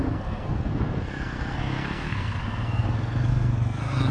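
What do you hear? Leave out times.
Motocross bike engine running at low revs as the bike is ridden slowly.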